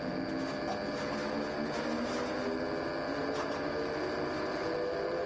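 Stationary industrial wood chipper spinning up: its electric motor and belt-driven rotor run with a whine that rises steadily in pitch as they come up to speed.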